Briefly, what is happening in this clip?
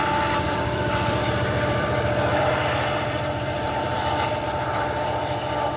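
MPI MP40PH-3C diesel locomotive with its 16-cylinder EMD 710 engine pulling away, its engine noise and a steady high whine slowly fading as it moves off.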